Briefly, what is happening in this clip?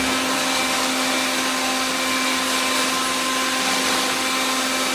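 Several robot vacuums running at once: a steady whir of motors and brushes, with several steady hums of different pitches layered together and a few light knocks.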